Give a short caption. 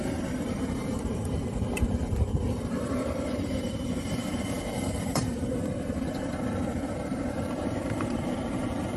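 Steady roar of a gas burner under a wok.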